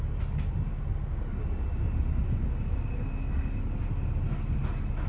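Steady low rumble of a double-decker bus's engine and road noise heard from inside the cabin, with a couple of faint clicks or rattles about half a second in.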